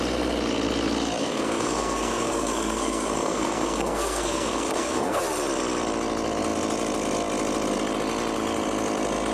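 Stihl MS180 C-BE two-stroke chainsaw starting on a single pull of its easy-start recoil cord and running steadily. Its engine pitch dips and recovers briefly twice, about four and five seconds in, and it cuts off suddenly near the end.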